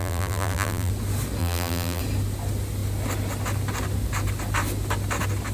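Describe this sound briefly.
Pen writing on paper: short scratchy strokes in quick, irregular succession as Chinese characters are written, over a steady low hum.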